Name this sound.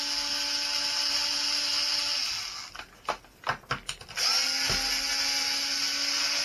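electric screwdriver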